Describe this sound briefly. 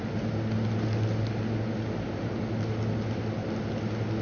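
Steady low hum of room machinery, with a few faint clicks scattered through it.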